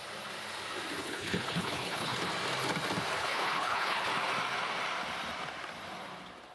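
Hornby OO gauge model HST running past on the track: a steady whirring rattle of motor and wheels with a few clicks, swelling as it approaches, loudest about halfway through, then fading.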